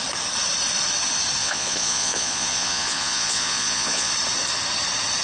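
Portable gas camping stove burner hissing steadily under a double teapot, with a few faint clicks.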